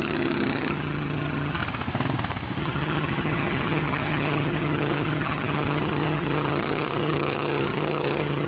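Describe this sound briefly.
Several ATV (quad bike) engines running under load as the machines climb a steep slope, with the engine pitch rising and falling as the throttle is worked.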